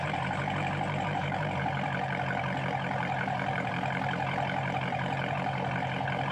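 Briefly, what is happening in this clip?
Dodge Charger Scat Pack's 392 (6.4-litre) HEMI V8 idling steadily, heard from behind the car at the exhaust.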